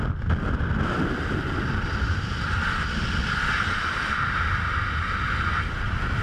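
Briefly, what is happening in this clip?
Wind rushing loudly over the jumper's helmet-camera microphone during skydiving freefall.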